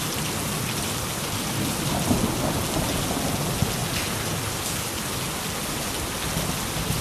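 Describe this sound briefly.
Steady heavy rain with low rolls of thunder.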